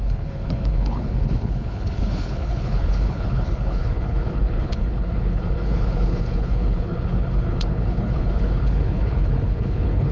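Steady low rumble of a moving car's engine and tyres on the road, with two short sharp clicks about five and eight seconds in.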